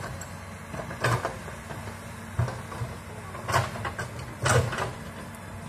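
Komatsu hydraulic excavator's diesel engine running steadily, with four sharp clanks and knocks about a second apart as the arm and bucket work through the brush and soil.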